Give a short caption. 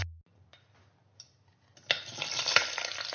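Tomatoes and onions sizzling in a stainless steel pan, with a wooden spatula now and then knocking and scraping against the pan.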